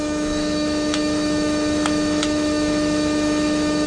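Pulse motor–generator with a 24-pole rotor, running unloaded at about 1,500 RPM, giving a steady electrical hum with a high tone over it. A few faint ticks come through.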